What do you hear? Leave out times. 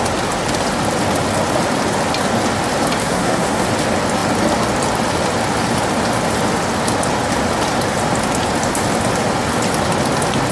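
Heavy rain falling steadily on the ground, a dense even hiss with scattered sharper drop splashes.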